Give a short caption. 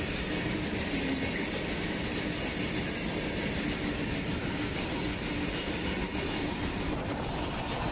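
Freight train of open-top wagons rolling past close by, steel wheels rumbling and clattering over the rail joints.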